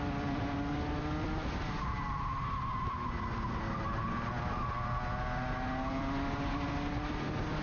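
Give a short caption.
Rotax kart's two-stroke engine running hard, its pitch climbing and dropping back several times as it accelerates and lifts off.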